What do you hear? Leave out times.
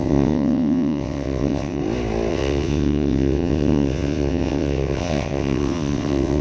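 KTM 250 dirt bike engine close up, revving up and down over and over as the bike accelerates and backs off along a sand track.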